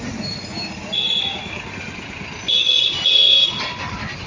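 Busy town-street traffic, with several short, shrill vehicle-horn beeps: one about a second in, two close together around three seconds, and one at the end.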